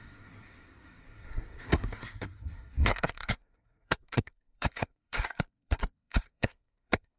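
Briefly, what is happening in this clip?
Car crash as heard from a dash cam. Steady road and engine noise grows louder.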